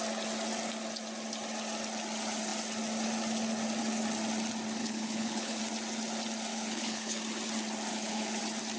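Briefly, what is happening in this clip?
Salay fish frying in oil in a nonstick pan.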